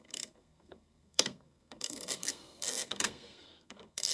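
Ratcheting hand tool worked in short strokes to undo a small screw on a lawnmower's carburettor linkage: a dozen or so brief, uneven bursts of clicking with short pauses between.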